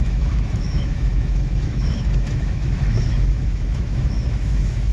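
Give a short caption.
Car driving on a muddy dirt road: a steady low rumble of engine and tyres.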